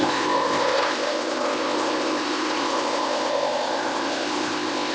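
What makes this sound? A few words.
thickness planer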